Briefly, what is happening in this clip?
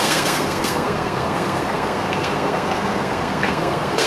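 About eight sharp taps and knocks scattered through the stretch, from a hammer striking a VW 1600 engine case to break the seal between its halves, over a steady background hum.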